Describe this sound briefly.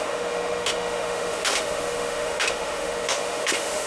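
Thin wire overheating under test current: its insulation crackles and sizzles as it smokes, over a steady hum.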